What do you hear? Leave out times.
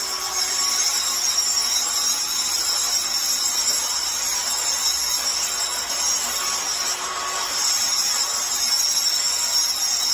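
Hand-held electric angle grinder with a red abrasive disc running steadily against a concrete floor, scouring off old carpet-glue residue.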